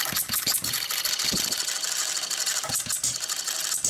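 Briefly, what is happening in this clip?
J.E. Howell 'Farm Boy' model hit-and-miss engine running on denatured alcohol: a steady light mechanical clatter from the valve gear and flywheels.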